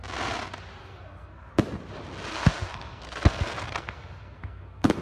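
Aerial fireworks going off: three sharp bangs about a second and a half apart, with bursts of crackling between them.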